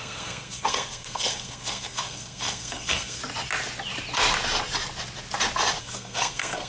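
Stainless steel pump barrel being turned by hand onto a booster pump's reverse thread: light metal scraping and clicking, with one sharper clack about four and a half seconds in.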